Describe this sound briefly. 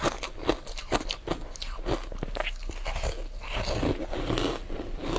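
Biting and chewing frozen ice coated in matcha powder: a dense run of irregular crunches, with one brighter, hissing crunch late on.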